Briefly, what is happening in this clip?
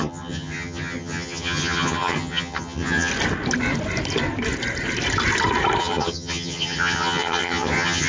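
Cooking oil poured in a thin stream from a plastic bottle into an aluminium kadai, trickling and splashing into the growing pool of oil.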